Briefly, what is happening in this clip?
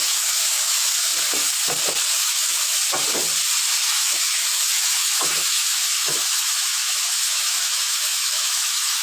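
Chunks of meat sizzling steadily in hot rendered animal fat in a karahi.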